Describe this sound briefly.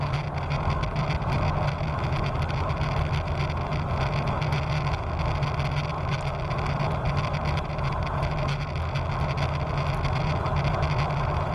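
Wind rushing over the microphone of a GoPro mounted on a road bike while riding, a loud, steady rumble.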